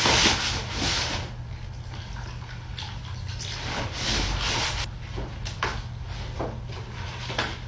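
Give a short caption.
Gloved hands mixing and scooping wet plaster in a plastic bucket.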